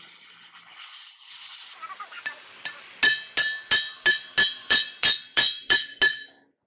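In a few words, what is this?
hammer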